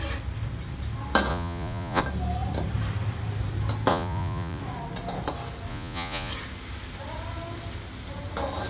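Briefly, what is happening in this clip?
Shrimp frying in butter and oil in a stainless steel wok, sizzling steadily. A metal ladle stirs them and clinks sharply against the wok about a dozen times, over a low steady hum.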